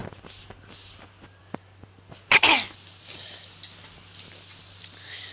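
A person's loud, short vocal burst about two and a half seconds in, falling steeply in pitch, over light knocks and taps of handling on the phone microphone.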